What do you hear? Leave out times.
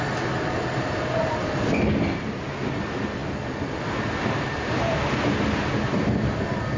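Tokyo Metro 03 series commuter car running at speed, heard from inside the cabin: a steady rumble of wheels on rail mixed with running noise.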